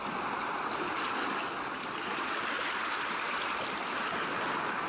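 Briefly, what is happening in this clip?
Small sea waves washing in over the shallows and rocks.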